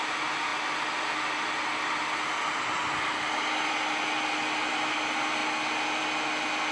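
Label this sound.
heat gun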